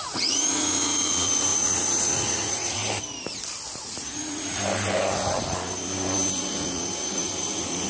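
Ryobi 1900 PSI electric pressure washer running with a high motor whine. The pitch drops sharply and climbs back twice, at the start and about two and a half seconds in.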